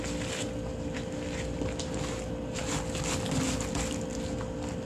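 Rubber-gloved hands rubbing chili seasoning paste into salted napa cabbage leaves: irregular wet squishing and rustling of the leaves, with a sharp knock about four seconds in, over a faint steady hum.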